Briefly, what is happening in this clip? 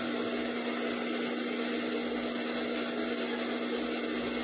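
Steady electric motor hum with a hiss, unchanging throughout.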